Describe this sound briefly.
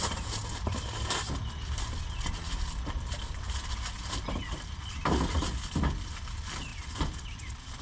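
Scattered plastic knocks and clicks of a pickup truck's headlight assembly being handled and lined up into place.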